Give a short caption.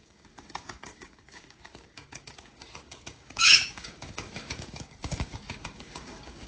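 Young yellow-streaked lories flapping and rustling their wings while being scratched by hand.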